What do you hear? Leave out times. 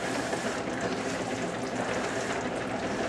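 Pots cooking on the stove: a steady crackling, bubbling hiss of simmering sauce and boiling pasta water.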